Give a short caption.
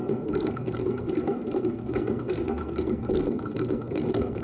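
Ratchet wrench clicking rapidly and continuously as it turns an AC condenser's service valve stem open, releasing the refrigerant charge into the line set.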